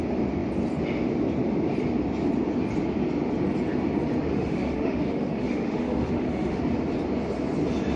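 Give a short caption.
Kazan Metro train running at speed through a tunnel, heard from inside the car: a steady, loud rumble of wheels and running gear that does not change.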